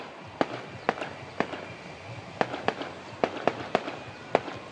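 A fireworks display: a rapid, irregular series of sharp bangs, about two a second, as small shells burst.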